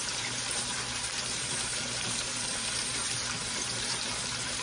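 Kitchen tap running steadily as hands are washed, over the sizzle of a floured beef chuck roast browning in hot oil in the pot.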